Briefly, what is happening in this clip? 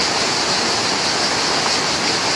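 Shallow rocky stream rushing over stones, a steady, even sound of running water.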